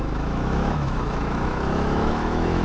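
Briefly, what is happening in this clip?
Motorcycle engine running as the bike pulls away and picks up speed, its note rising, over a broad rush of wind and road noise.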